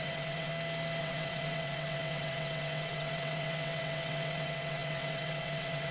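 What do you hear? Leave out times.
Steady cabin noise of a Piper Archer III in flight: the four-cylinder Lycoming engine and propeller hum at a constant power setting under a loud rush of airflow.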